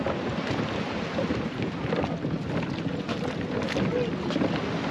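Boat engine running steadily, with wind buffeting the microphone and people talking in the background.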